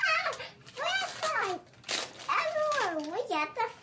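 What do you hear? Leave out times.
A young girl's voice talking in a run of short, high phrases that swoop up and down in pitch.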